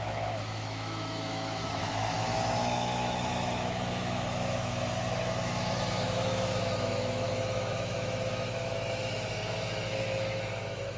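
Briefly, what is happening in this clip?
Vehicle sounds in three cut-together takes. First a pickup truck's engine running close by with a steady hum as it starts pulling a travel trailer.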